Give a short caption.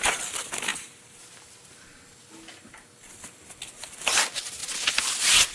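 Paper rustling in short scrapes as the sheets of a contract and its folder are handled, in two spells with quiet room tone between.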